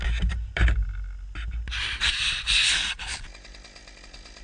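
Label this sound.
chainsaw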